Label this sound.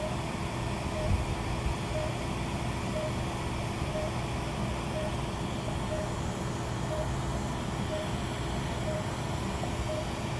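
patient monitor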